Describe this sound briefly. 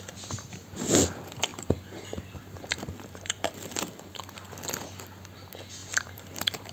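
Close-up chewing of gum, soft mouth clicks and smacks, to soothe a mouth burning from a raw green chili.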